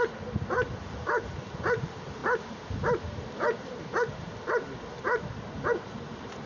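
German Shepherd Dog barking steadily at a protection helper holding a bite sleeve, the guarding bark of the hold-and-bark exercise: about a dozen even barks, a little under two a second, stopping about six seconds in.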